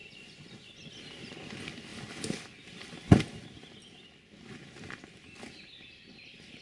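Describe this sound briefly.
Footsteps crunching through dry leaf litter and brush, with scattered sharp snaps and knocks of twigs and gear.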